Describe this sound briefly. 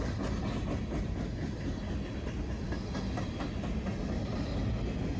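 Empty coal cars of a freight train rolling past close by: a steady rumble of steel wheels on rail, with repeated clicks as the wheel sets cross rail joints.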